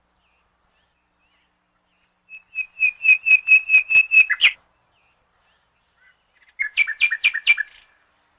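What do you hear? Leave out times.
A songbird singing three short phrases of rapidly repeated sharp notes.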